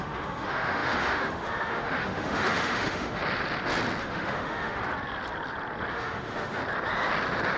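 Wind rushing over the onboard camera's microphone on a Bixler 2 RC foam plane in low flight, with the faint whine of its electric motor slowly falling in pitch. Near the end, a short loud crunch as the plane touches down in the grass, after which the sound drops away.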